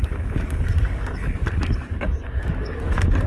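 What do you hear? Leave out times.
Mountain bike rattling over rough trail: a steady low rumble with many sharp knocks and clatters.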